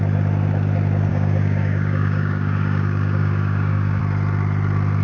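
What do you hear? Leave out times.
Eicher 342 tractor's diesel engine running at a steady speed while it drives a Maschio rotary power harrow through the vineyard soil.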